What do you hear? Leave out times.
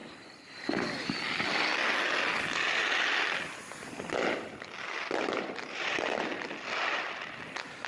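Consumer fireworks and firecrackers going off around a neighborhood.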